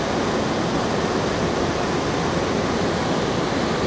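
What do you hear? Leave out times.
Waterfall sliding and cascading down a broad, sloping, layered rock face: a steady, unbroken rush of falling water.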